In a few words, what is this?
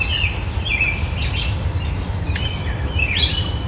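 birds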